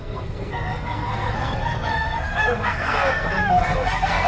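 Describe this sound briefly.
Many roosters crowing over one another, mixed with clucking.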